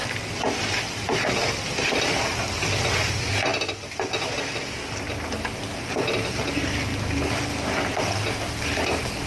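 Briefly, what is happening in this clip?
Wooden spatula stirring fried boondi (gram-flour pearls) through hot sugar syrup in a pan, with irregular knocks and scrapes of the spatula against the pan and some sizzling.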